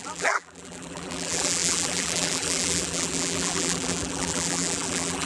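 A dog barks twice in quick succession, then a steady rush of ocean surf breaking on the shore.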